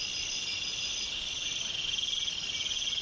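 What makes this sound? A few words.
insects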